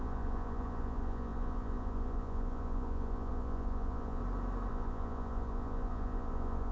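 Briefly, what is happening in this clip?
A steady, unchanging low engine hum, picked up by a dashcam inside a vehicle.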